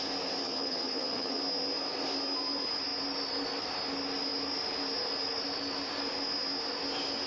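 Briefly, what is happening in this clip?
MT100 13D high-speed CNC wire flattening machine running, its rolls flattening wire: a steady high-pitched whine over a lower hum, with a few sharp clicks.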